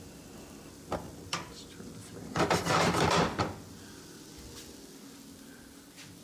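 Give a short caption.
Fritter sizzling quietly in coconut oil in a non-stick frying pan.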